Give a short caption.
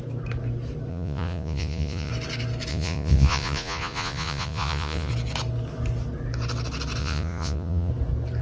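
A hand forming tool rubbing and scraping over a warm, wax-dipped leather knife sheath with the knife inside, in irregular stretches of scratchy strokes: the final forming of the sheath to the knife while the wax is still warm. A couple of sharp knocks stand out, over a steady low hum.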